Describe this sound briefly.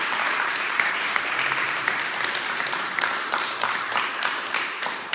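A group of people clapping and applauding together.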